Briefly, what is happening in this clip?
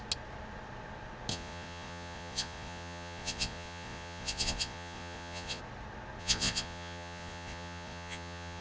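Computer mouse buttons clicking: about a dozen short, sharp clicks, many in quick pairs, scattered over a faint steady hum.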